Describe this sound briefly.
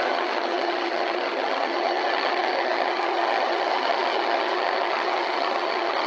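Steady rushing noise of jet airliners running on an airport apron, with a faint steady whine on top.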